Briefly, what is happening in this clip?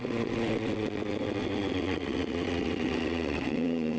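Triumph Tiger 800's three-cylinder engine through an aftermarket Leo Vince exhaust, heard onboard while riding. The revs climb and fall repeatedly through the bends, with several sudden drops in pitch as it shifts gear.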